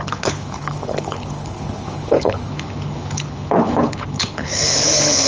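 Close-miked eating sounds: scattered small clicks and wet squishes as chopsticks pick through seafood in fish sauce, over a steady low hum. Near the end a loud hissing suck lasts about a second.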